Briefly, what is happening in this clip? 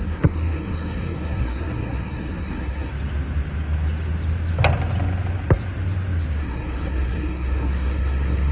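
A basketball bouncing on a hard outdoor court.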